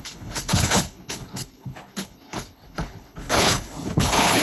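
Silver duct tape being unrolled and pressed onto a cardboard box, with the box flaps handled and knocked. Short rasps of tape and cardboard come first, then near the end two longer tearing strips as tape is pulled off the roll.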